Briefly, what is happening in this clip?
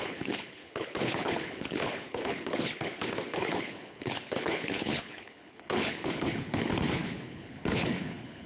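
Aerial fireworks going off in quick succession: a near-continuous run of launches and bangs.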